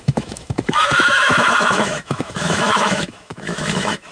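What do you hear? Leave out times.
Horse hooves clip-clopping in a quick, steady rhythm.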